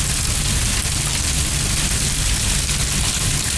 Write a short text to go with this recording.
late night in February, a light ice rain begins, (Sony PCM D50, DPA4060)